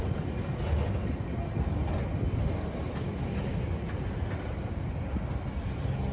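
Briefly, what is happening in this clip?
Container flat wagons of a freight train rolling past: a steady rumble of steel wheels on rail, with occasional clicks.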